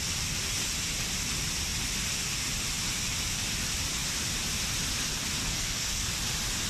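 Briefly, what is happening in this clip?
A broad river cascade in flood: brown floodwater pouring over the rock steps with a loud, steady rush of water.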